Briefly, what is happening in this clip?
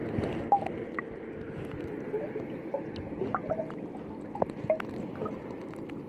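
Water lapping and splashing close by, with many small ticks and drips.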